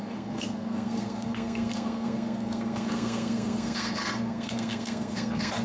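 A person chewing food with small wet, crunchy mouth clicks, over a steady low hum. A sharp click stands out a little before the end.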